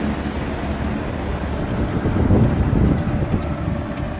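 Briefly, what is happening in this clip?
Maxxi Bimo 102L combine harvester running steadily as it cuts and threshes rice.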